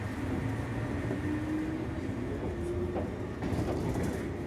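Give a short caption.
Inside a JR 115-series electric train motor car pulling away from a station: the MT54 traction motors hum, their whine rising in pitch as the train gathers speed.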